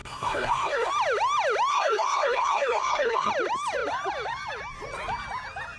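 A siren in a fast yelp pattern, its pitch sweeping up and down about two and a half times a second. It sets in just after the start and fades over the last second or two.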